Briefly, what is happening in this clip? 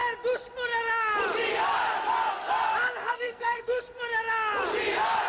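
A man's voice chanting in a sung, wavering tune into microphones, with long held notes broken by short pauses.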